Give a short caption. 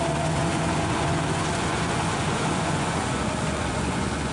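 Kubota tractor's diesel engine running steadily under load as it drives a rotary tiller through flooded paddy mud.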